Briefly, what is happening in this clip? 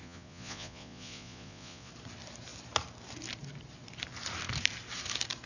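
Thin Bible pages being leafed through close to a pulpit microphone.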